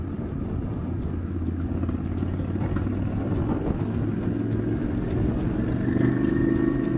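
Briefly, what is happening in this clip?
Motorcycle being ridden at a steady road speed: a steady low rumble of engine and road noise.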